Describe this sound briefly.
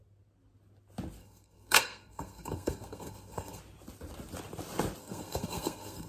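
Cloth parcel wrapping being cut open with scissors and pulled apart.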